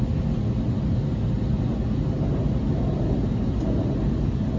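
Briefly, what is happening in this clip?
In-car ride noise of a WMATA Breda 2000 Series Metrorail car under way: a steady rumble of wheels on rail.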